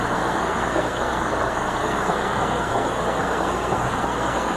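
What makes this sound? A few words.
applause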